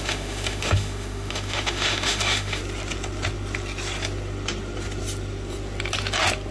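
A knife cutting slowly through the crisp crust of a freshly cooked, still-hot harcha semolina flatbread on a wooden board: scattered crackling crunches, a few of them sharper, over a steady low hum.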